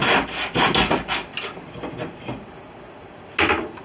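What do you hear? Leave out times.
Fine-toothed hand saw cutting across a strip of wood in quick, even strokes.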